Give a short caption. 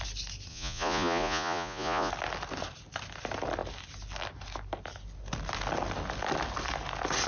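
Bare hands crushing and crumbling powdery chalk bars: irregular dry crunches and crackles as the blocks break and squeeze into loose powder.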